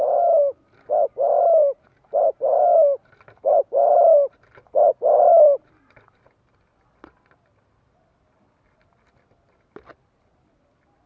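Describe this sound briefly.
Spotted dove cooing.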